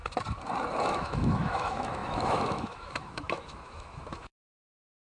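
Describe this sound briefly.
Stunt scooter wheels rolling on a concrete skatepark bowl, in surges, with a few sharp clacks of the scooter against the concrete.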